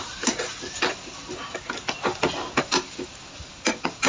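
Spatula tapping and scraping against a pan while stirring a thick mashed-potato mixture: a string of irregular clicks and knocks, the two loudest near the end.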